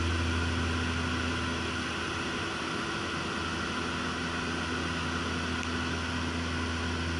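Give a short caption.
Turboprop seaplane's engine and propeller droning steadily in cruise, heard from inside the cabin.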